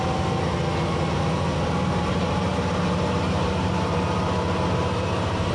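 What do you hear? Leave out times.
Cabin running sound of a Yamagata Railway YR-880 diesel railcar pulling away from a station: a steady diesel engine drone under a transmission whine that climbs slowly in pitch as it gathers speed.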